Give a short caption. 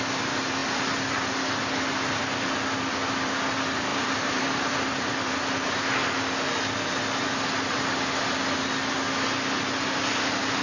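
Heller four-roll CNC plate rolling machine running while it rolls a steel plate: a steady mechanical hum with one constant low tone.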